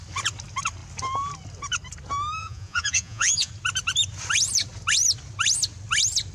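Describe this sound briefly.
Baby monkey screaming.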